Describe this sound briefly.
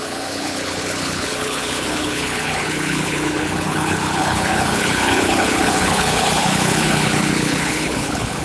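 Motorised coconut grating machine running with a steady hum.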